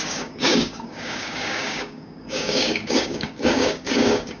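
Ramyeon noodles slurped in a run of short sucking bursts, coming quicker one after another in the second half.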